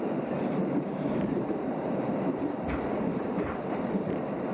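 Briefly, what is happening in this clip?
Electric commuter train running at speed, heard from inside the carriage: a steady rumble of wheels on rail with scattered clicks.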